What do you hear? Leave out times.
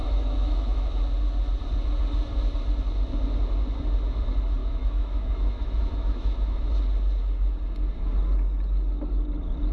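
Wind buffeting the microphone of a camera riding on a moving e-bike.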